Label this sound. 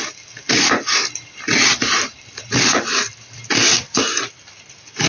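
knife chopping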